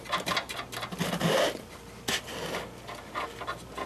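Small metal clicks and rubbing as the primary nut is handled and threaded by hand onto the DeLorean front sway bar's threaded end, with a louder rub about one and a half seconds in.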